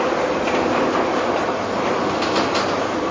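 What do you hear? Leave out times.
Metal rolling shutter rattling steadily as it rolls.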